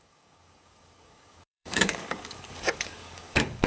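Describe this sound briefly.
Angle grinder with a cutting disc running under load, cutting through the metal fixings between an old window frame and concrete, with its pitch wavering as the disc bites.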